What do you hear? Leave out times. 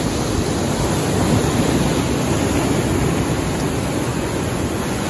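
Small sea waves breaking and washing onto shoreline rocks.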